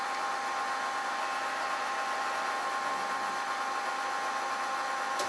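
Cincinnati Cinova 80 universal milling machine's spindle drive running steadily: a constant hiss with a steady whine of two high tones from the gearing. A faint click sounds near the end.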